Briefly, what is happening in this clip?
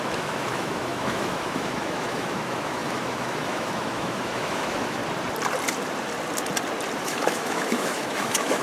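Fast-flowing muddy river rushing steadily around someone wading.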